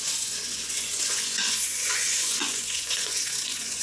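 Beef chuck roast searing in hot olive oil in an electric pressure cooker's stainless pot, a steady sizzle. A sharp clack of metal tongs comes about one and a half seconds in, and a lighter one a second later.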